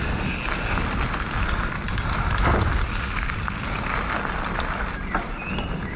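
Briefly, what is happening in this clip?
Mountain bike riding on a dirt trail, heard from the bike-mounted or rider-worn action camera: steady tyre rumble and wind on the microphone, with a few sharp knocks from bumps.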